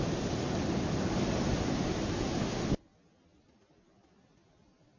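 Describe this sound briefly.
Sea surf washing onto a sandy beach.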